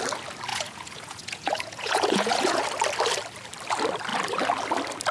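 Kayak paddle strokes: the blade dipping into the river with a few irregular splashes, and water dripping off it between strokes.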